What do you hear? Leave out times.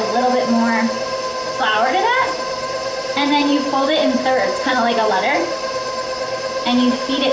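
A woman talking over a steady, faint hum.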